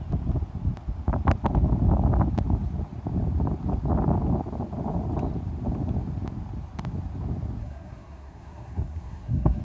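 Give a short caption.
Wind buffeting the microphone in uneven gusts, a heavy low rumble, with scattered clicks and knocks and a few faint high chirps.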